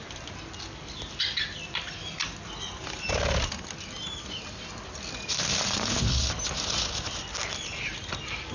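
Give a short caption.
Aviary of budgerigars: soft chirping and chatter, broken by several short, louder rustling bursts such as wing flutters.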